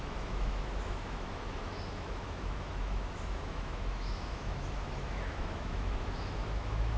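Outdoor ambience: a steady low rumble under an even hiss, with short faint high bird chirps every second or two.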